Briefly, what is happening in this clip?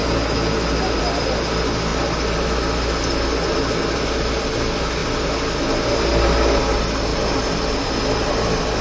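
A de Havilland Canada DHC-6 Twin Otter's Pratt & Whitney PT6A turboprop engines running steadily, heard from inside the cockpit as a dense drone with a thin high whine.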